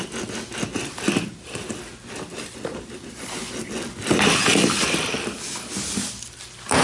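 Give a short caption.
Irregular rubbing and scraping handling noises.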